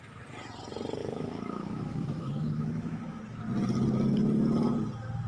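Road traffic passing: motor vehicle engines swell and fade twice, the louder pass about four and a half seconds in.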